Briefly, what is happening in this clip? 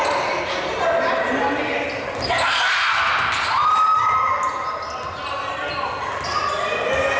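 Basketball game sounds in a large gym: a ball bouncing repeatedly on the hardwood floor amid players' and spectators' voices, with sharp impacts throughout.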